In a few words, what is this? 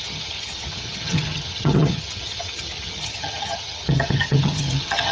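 frying pan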